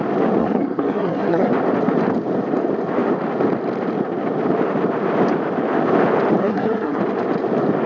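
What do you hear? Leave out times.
Steady rush of wind on the microphone and bicycle tyres rolling on tarmac while cycling along a country lane. The noise swells and eases slightly with the ride.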